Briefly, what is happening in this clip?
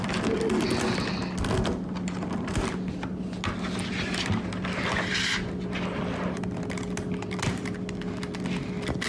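Plastic speed-cube pieces clicking and knocking as corner pieces are fitted one by one into a disassembled cube. The clicks come at irregular intervals, with a few sharper snaps among them.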